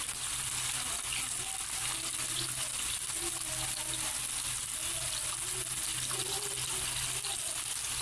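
Raw potato fries sizzling steadily in hot oil in a deep pan, freshly dropped in, a constant bubbling hiss. A single sharp click comes right at the start.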